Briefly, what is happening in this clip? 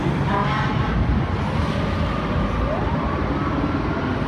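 Fire engine siren wailing over city traffic noise.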